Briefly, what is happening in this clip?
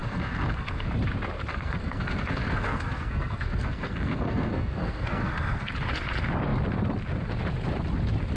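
Mountain bike descending a loose, rocky trail: a steady rush of wind over the helmet camera's microphone, with tyres crunching over stones and frequent clatters and knocks as the bike hits rocks.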